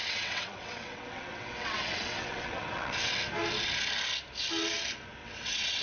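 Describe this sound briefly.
Wood lathe turning a spindle while a hand-held turning tool cuts into the spinning wood.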